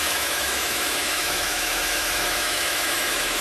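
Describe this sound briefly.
Pressure washer running through a wheeled undercarriage cleaner attachment, its water jets spraying against a vehicle's underbody: a steady loud hiss with a motor hum.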